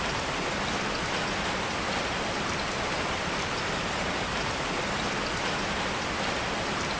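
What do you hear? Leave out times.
Steady rain, a dense even hiss of falling drops.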